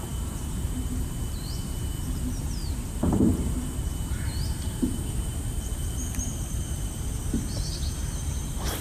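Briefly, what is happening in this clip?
Outdoor forest-lake ambience: a steady high insect drone with scattered short bird chirps over a low background rumble. There are three brief knocks.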